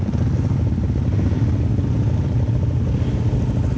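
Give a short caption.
Dirt bike engines running steadily.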